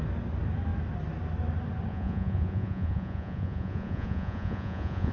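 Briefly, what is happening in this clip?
Steady low rumble of city street noise heard while walking along a busy street at night.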